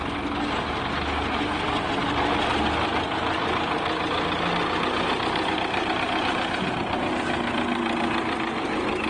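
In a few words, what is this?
tractor engine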